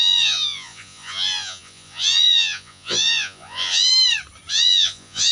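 A young kitten meowing over and over: about eight short, high-pitched mews in a row, each rising and falling in pitch.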